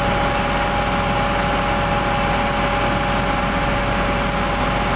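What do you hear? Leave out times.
Fire engine idling steadily.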